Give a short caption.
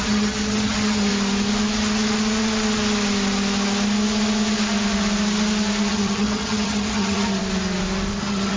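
DJI F450 quadcopter's electric motors and propellers buzzing steadily in flight, heard close from the camera on board, the pitch wavering a little with the throttle.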